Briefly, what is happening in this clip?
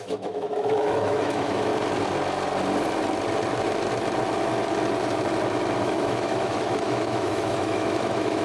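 Vibrating mould of a spring-mounted concrete block-making machine running, giving a loud, steady buzz as it shakes and compacts the concrete mix in the mould.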